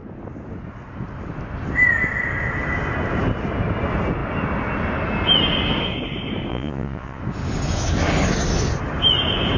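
Three long, high screeches that dip slightly in pitch at their start and then hold, coming about two, five and a half and nine and a half seconds in, over a loud, steady rushing roar that fades in at the start.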